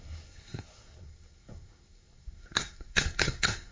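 Hands handling small plastic craft items: faint rustling at first, then a quick run of about five sharp plastic clicks and taps near the end.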